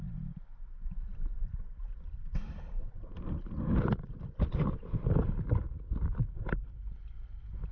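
Choppy lake water slapping and splashing at the surface right against the camera, with wind rumbling on the microphone. The splashes bunch up and get louder from about three and a half seconds in.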